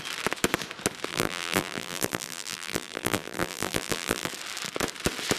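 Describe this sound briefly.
Fireworks set off by many people at once: a dense, continuous barrage of bangs, firecracker reports and crackling aerial shells, with a few short whistles among them.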